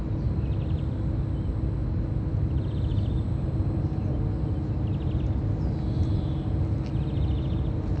Zeppelinstraße, Bitterfeld-Wolfen, Deutschland - Heraeus factory
In the midst of a huge factory for glass fiber, Heraeus, distant machine hums and humans mingle. Binaural mix from an ambisonic recording with a Sennheiser Ambeo
19 May 2022, 08:48